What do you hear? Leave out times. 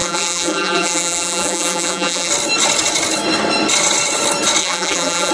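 Wood lathe turning a large log blank, a tool scraping and cutting the spinning wood in rough rasping strokes over a steady machine whine.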